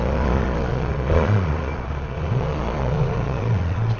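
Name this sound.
motorcycle engine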